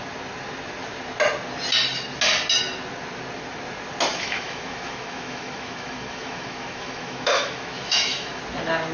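A metal skimmer clinking against a stainless steel stockpot as blanched tomatoes are lifted out of the hot water: about seven sharp, irregular clinks over a steady low background.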